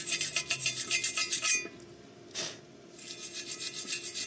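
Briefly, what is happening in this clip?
Hand-held steel wire brush scrubbing a fresh weld bead on steel in rapid back-and-forth strokes, cleaning the weld.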